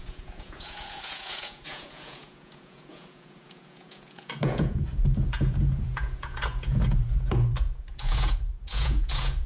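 A hand ratchet wrench clicking in short back-and-forth strokes on a bolt in a jet ski's engine bay, mixed with knocks and rattles of the tool and hands. The first half is quieter, with a few small tool clicks; the ratcheting starts about halfway through and comes in quick strokes near the end.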